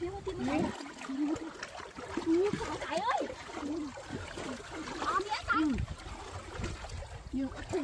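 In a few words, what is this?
water splashing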